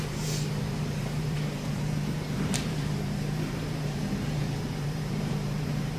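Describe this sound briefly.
Steady low electrical or mechanical hum filling the room.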